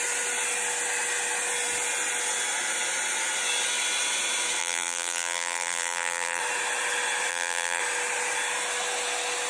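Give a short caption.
Revlon hair dryer running on its high setting: a steady rush of air with a faint hum.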